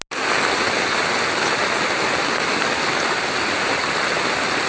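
Heavy monsoon rain falling over floodwater: a steady, even hiss that cuts in with a click a moment after a brief silence.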